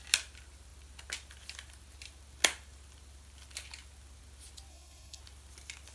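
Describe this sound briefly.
Phone cases being handled and turned over on a tabletop: soft rustling and scraping, with four sharp clicks and taps of the cases spread through, over a steady low hum.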